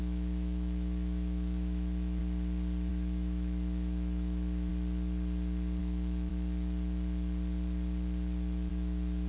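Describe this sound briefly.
Steady low electrical hum with a faint hiss above it, unchanging, with no other sound.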